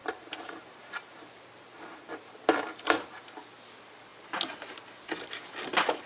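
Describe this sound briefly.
Irregular sharp clicks and snaps of cutters snipping the plastic zip ties that hold a MIG welder's gas hose, with small handling taps between the cuts.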